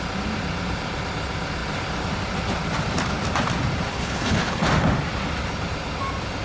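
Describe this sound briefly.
Flatbed truck backing up.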